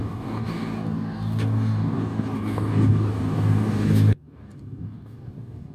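A motor vehicle's engine running close by with a steady low hum, growing louder over about four seconds, then cutting off suddenly; fainter street sound follows.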